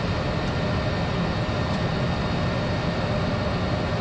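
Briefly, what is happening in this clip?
Cessna 208 Grand Caravan's Pratt & Whitney PT6A turboprop and propeller running steadily at low taxi power, heard from the cockpit as a constant loud drone with a faint steady whine above it.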